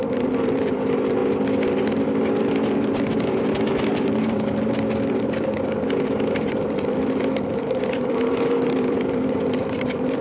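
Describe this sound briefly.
Motorcycle engine running steadily at cruising speed, a constant droning hum, under a continuous rush of wind and heavy rain on the microphone.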